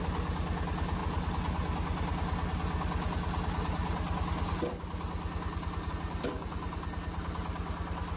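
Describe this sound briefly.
Công nông farm truck's single-cylinder diesel engine chugging with a steady, rapid beat.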